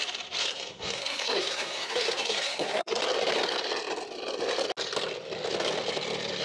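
Small electric motor of a toy RC truck whirring, with its plastic wheels rattling over gritty ground. The sound breaks off abruptly twice, about two and a half and four and a half seconds in.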